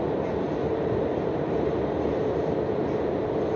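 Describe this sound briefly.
New York City Subway 3 train running steadily between stations, heard as continuous ride noise from inside the car.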